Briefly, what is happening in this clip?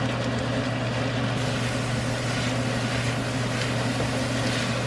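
Pork belly sizzling in a frying pan over a steady low hum, with a spatula now and then scraping and stirring in the pan.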